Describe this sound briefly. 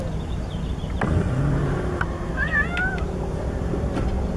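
Domestic cat meowing and yowling in complaint, the sign of a cat unhappy at another cat coming close, with a few sharp knocks mixed in.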